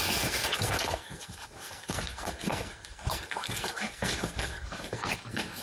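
Footsteps crunching and knocking over loose rubble and broken brick, with clothing and gear rustling, as people move quickly through a ruined building. The steps come as irregular sharp knocks, a few of them louder.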